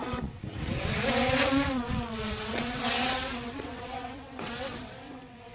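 DJI Mini 3 Pro drone's propellers buzzing as it lifts off from a hand launch, the pitch wavering up and down as the motors adjust.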